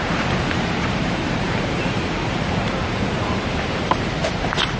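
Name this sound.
waterfall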